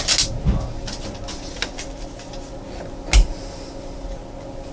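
Trading cards being handled over a desk just after a foil pack is opened: the wrapper's crinkle dies away right at the start, then faint slides and clicks of cards, with one sharp knock a little past three seconds in.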